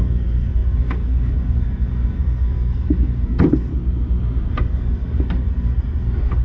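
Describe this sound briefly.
Pliers clinking and knocking on a water strainer's metal fittings as it is worked loose, a dozen or so sharp knocks at uneven intervals, over a steady low machine hum.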